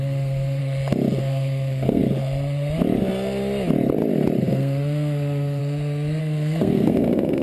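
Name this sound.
chainsaw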